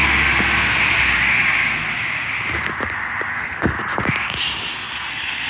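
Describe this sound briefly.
Side-loading garbage truck: its hydraulic arm hisses as it sets down a wheelie bin.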